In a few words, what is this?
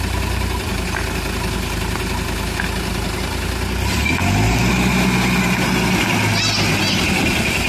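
backhoe loader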